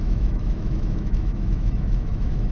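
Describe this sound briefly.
Car driving on the road, heard from inside the cabin.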